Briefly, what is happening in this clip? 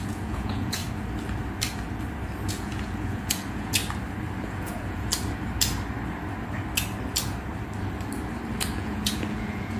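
Close-miked eating sounds: chewing, with short sharp crunchy clicks and mouth smacks at irregular intervals, over a steady low hum.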